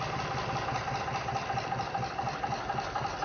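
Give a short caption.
Gardner 3LW three-cylinder marine diesel running at a steady idle, with an even, rhythmic beat.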